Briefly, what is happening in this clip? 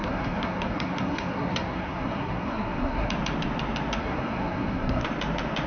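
Indian ringneck parrot's beak tapping on a smartphone's glass screen.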